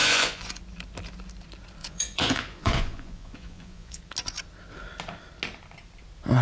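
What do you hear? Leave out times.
Pneumatic wrench spinning out the clutch spring bolts on a KTM SX 125 two-stroke, in several short bursts.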